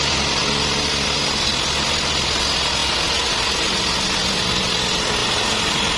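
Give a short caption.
Band sawmill running steadily, its blade cutting lengthwise through a large trembesi (rain tree) log.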